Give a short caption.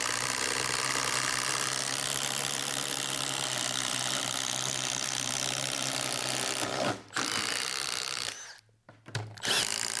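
Cordless Milwaukee M18 FUEL impact drivers boring holes with self-feeding spade bits, running steadily under load.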